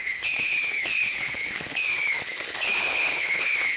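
Fireworks whistling: a string of whistles, each starting sharply and sliding slightly down in pitch, a new one about every second, over the steady crackling hiss of a ground fountain spraying sparks.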